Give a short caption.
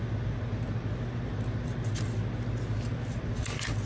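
Paper pages of a pocket-size ring-bound planner being flipped and handled.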